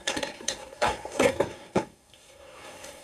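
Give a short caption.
Small hard objects clicking and knocking as they are handled and set down.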